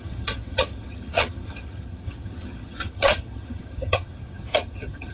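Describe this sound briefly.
Irregular sharp clicks and taps as a TV's T-con circuit board is handled, its flat ribbon cables fitted into their connectors and the board pressed down on the sheet-metal back panel.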